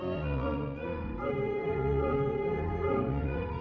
Fläsch, Schweiz - Orgelspiel in der Kirche
Bei einer Gesangsprobe. Der Organist Konrad Weiss improvisiert in einer Pause auf der kleinen Kirchenorgel. Wie so oft drücke ich zu spät auf den Rec Knopf.
Juni 1998
Fläsch, Switzerland, 9 July